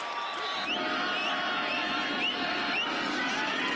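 Stadium crowd cheering, with a few short rising whoops cutting above the roar.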